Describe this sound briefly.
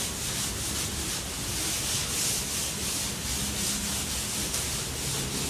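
Chalkboard eraser rubbing across a chalkboard in quick, repeated back-and-forth strokes, wiping off chalk writing.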